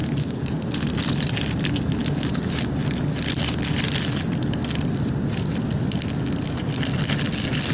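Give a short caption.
Thin clear plastic bag crinkling and crackling in a hand as sauce is squeezed out of it, in dense irregular crackles over a steady low hum.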